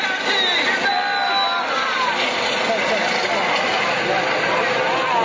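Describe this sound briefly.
A crowd of people shouting and calling out over the steady noise of a light helicopter flying low overhead.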